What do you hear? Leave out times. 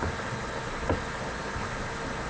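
A few scattered soft computer-mouse clicks.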